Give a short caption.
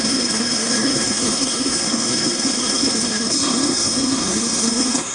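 Rewound QS outrunner electric motor running at full throttle, about 1300 rpm, with a steady high whine over a low hum; it runs properly now that the hall sensor wires are in a working order.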